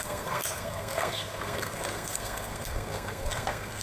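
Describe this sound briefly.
Metal spoon clinking and scraping against a ceramic plate of rice, a scattering of light taps.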